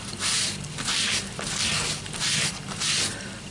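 A sponge rubbed in short back-and-forth strokes over a rubber stamp, about five swishes, one every half second or so, wiping the stamp clean after use.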